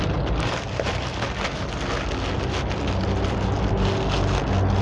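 Plastic courier mailer being torn open and crinkled by hand, a dense crackle of small ticks with a sharper snap about a second in. Underneath runs the low drone of road traffic, with a vehicle engine swelling near the end.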